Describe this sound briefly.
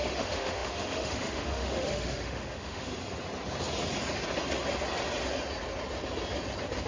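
A freight train's tank cars and covered hoppers roll past close by. Steel wheels make a steady rolling noise on the rail, with a rhythmic clickety-clack as the wheelsets cross rail joints.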